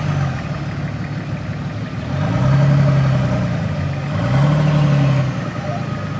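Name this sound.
car engine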